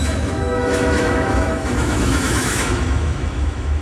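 A train rushing past with its horn sounding, cutting in suddenly over a deep rumble and a loud hiss; the horn fades after about two seconds while the rumble carries on. It comes from a film trailer's soundtrack played over speakers.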